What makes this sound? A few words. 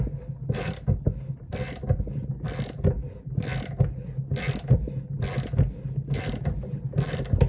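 ratchet wrench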